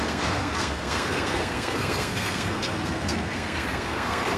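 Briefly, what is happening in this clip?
Double-stack intermodal container train's well cars rolling past.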